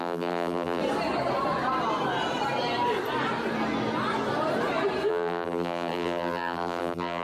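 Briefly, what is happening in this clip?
Many people chattering at once in a large indoor hall, overlapping voices with no single clear speaker, steady throughout.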